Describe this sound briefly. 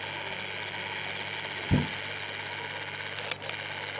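A few dull thumps and taps on a wooden floor.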